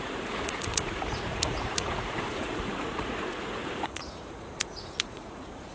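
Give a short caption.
Outdoor ambience.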